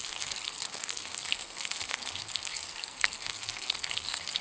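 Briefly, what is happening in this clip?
Boerewors sausage and potatoes sizzling in a frying pan over a wood fire, a dense crackling hiss.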